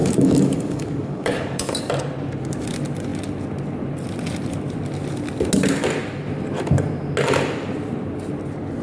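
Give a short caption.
Metal parts of a hand-held grease gun clinking and knocking against each other and a wooden table as it is handled and set down, in about four short bursts of clatter.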